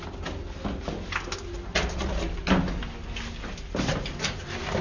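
A bird cooing inside a rock cave, over a low rumble, with several scuffs and knocks as someone moves through the narrow passage.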